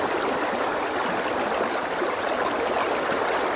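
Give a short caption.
Stream water rushing steadily through a breach in a beaver dam, with a few faint clicks of sticks.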